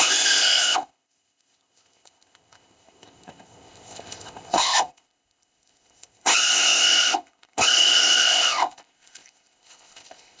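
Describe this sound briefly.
Cordless power tool with a deep socket spinning in bursts on the starter's top mounting bolt.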